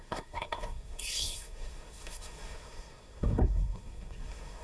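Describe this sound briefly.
Aluminium Trangia camping cookware being handled as the kettle is got ready: scattered clinks and knocks of pots, lids and kettle.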